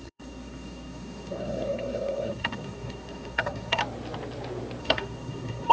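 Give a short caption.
Scattered keystrokes clacking on a computer keyboard.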